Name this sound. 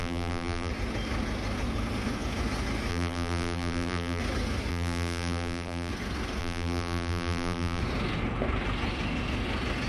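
vehicle engine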